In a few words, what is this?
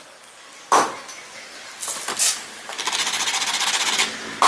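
wooden pieces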